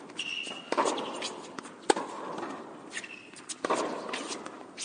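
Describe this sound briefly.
Tennis ball rally on an indoor hard court.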